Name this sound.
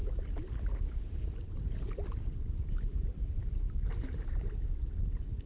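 wind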